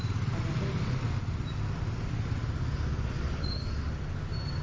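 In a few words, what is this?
vehicle engine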